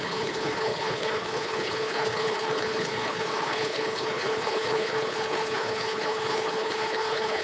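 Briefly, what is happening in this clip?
Metal lathe running and turning a BMW motorcycle connecting rod, the cutting tool taking material off the rod to lighten it. A steady pitched tone rides over the machining noise and breaks off and returns several times through the first two-thirds.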